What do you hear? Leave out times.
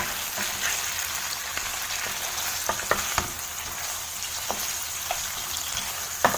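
Prawns in buttery tomato sauce sizzling in a wok as a wooden spatula stirs them, with scattered light clicks and knocks of the spatula against the pan.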